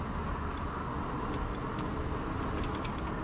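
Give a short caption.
Road traffic heard from a moving fat-tire e-bike.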